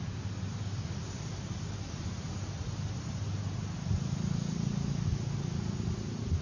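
Steady wind noise on the microphone with a low rumble, a little stronger from about halfway in; no monkey calls.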